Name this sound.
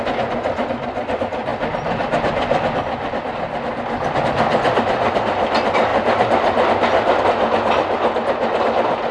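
railway wagons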